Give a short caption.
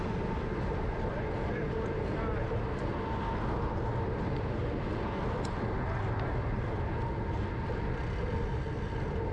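Wind rushing over an action camera's microphone on a moving bicycle, a steady roar with a constant hum underneath. A few brief chirps come through now and then.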